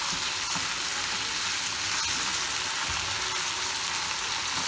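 Minced meat with chopped peppers and tomato sautéing in a frying pan, sizzling steadily while a wooden spoon stirs it.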